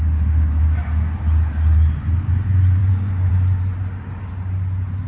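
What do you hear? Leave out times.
Wind buffeting the microphone.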